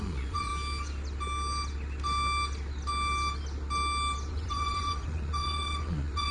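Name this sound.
reversing alarm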